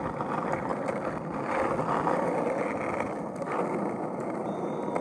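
Skateboard wheels rolling fast down a coarse asphalt road: a loud, steady rolling rumble with a few light clicks over cracks and grit.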